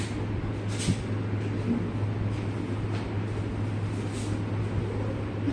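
Steady low hum with a faint background haze, broken by a few soft, brief rustles.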